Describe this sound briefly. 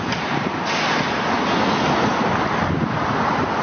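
Steady city street traffic noise.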